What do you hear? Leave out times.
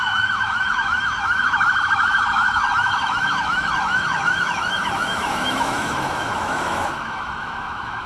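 Sirens of an ambulance and its police SUV escort sounding together, several fast yelping cycles overlapping.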